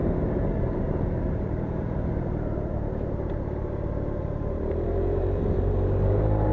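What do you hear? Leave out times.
Motor scooter engine running while being ridden, heard from an onboard camera with wind rushing over the microphone.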